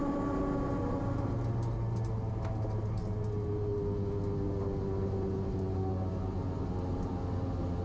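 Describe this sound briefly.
Pro Mod 1967 Mustang's race engine running at low speed as the car rolls along, heard from inside the caged cockpit. The engine note drifts slowly in pitch.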